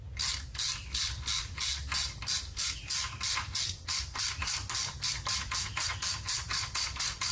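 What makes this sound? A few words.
ratchet wrench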